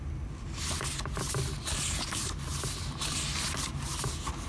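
Pages of a hardcover book being turned and handled: paper rustling and flicking, with several short, sharp ticks.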